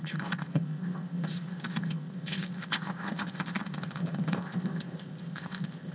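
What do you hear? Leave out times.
Close-miked eating sounds: chewing and crisp crunching of croffle and berries with thick Greek yogurt. A steady low hum runs underneath.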